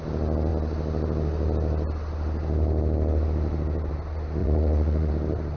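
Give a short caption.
Diesel engine of a two-masted sailing yacht motoring past under power: a steady low drone with a rapid diesel knock, swelling louder a few times.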